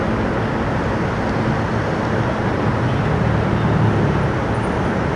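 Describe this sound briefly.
Heavy vehicle engines idling.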